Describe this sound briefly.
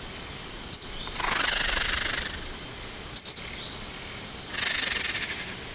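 Outdoor nature ambience.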